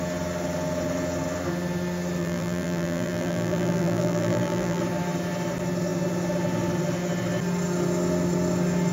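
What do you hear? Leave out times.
Genmitsu Cubiko mini CNC's 75 W spindle running a 1/8" single-flute carbide end mill through 5 mm aluminum in light 0.5 mm passes at 100 mm/min.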